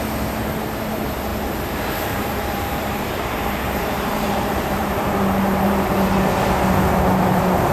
MSP Airport Terminal 1 Ramp - Minneapolis/St Paul International Airport Runway 30L Operations
Landings and takeoffs from Runway 30L at Minneapolis/St Paul International Airport recorded from the top of Terminal 1 Parking ramp. The sounds of the airport ramp and the passenger vehicle traffic exiting the terminal can also be heard.
Minnesota, United States, February 2022